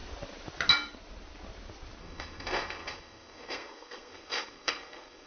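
Plastic spatula scraping and knocking against a stainless steel mixing bowl of flour, with a ringing metallic clink about half a second in, a scrape around the middle and a few more knocks as the spatula is set down in another steel bowl.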